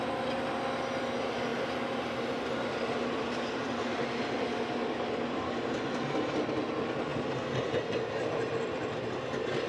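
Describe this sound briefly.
Amtrak train of EMD F40PH diesel locomotives and double-deck Superliner cars rolling past.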